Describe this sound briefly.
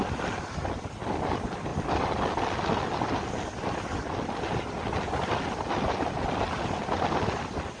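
ICF passenger coach running at speed: a steady rumble and clatter of wheels on the rails, with wind buffeting the microphone at the open window.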